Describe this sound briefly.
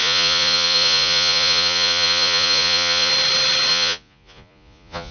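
A power tool of the drill type whirring at a steady pitch with a high whine: a short burst.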